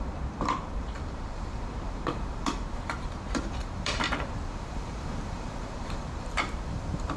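Scattered light clicks and taps as pellets are picked from metal pellet tins and a spring air rifle is handled, about eight small clicks with a cluster near the middle, over a low rumble of wind on the microphone.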